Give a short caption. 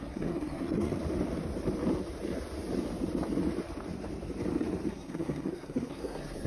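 Wooden dog sled's runners sliding and scraping over a packed snow trail, with wind buffeting the microphone: a steady, uneven noisy rush with small crunching bumps.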